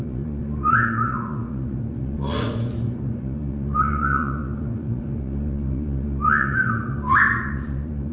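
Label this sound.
bird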